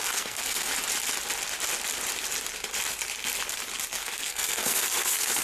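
Plastic poly mailer bag being opened and handled, crinkling and rustling throughout, louder about four and a half seconds in.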